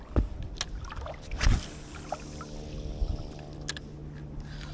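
Shallow water sloshing around an angler's legs while wading, with several sharp knocks and clicks, the loudest about one and a half seconds in, and a faint steady hum from about two seconds in.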